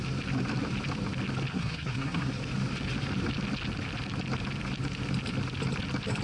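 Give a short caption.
Wind buffeting the microphone aboard a heeled sailing yacht under way, with water rushing and splashing along the hull.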